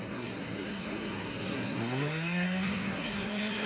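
Zenoah two-stroke gas engine of an RC boat running steadily, then about two seconds in its revs rise and hold at a higher speed.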